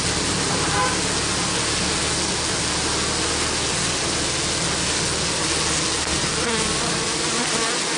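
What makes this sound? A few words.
bee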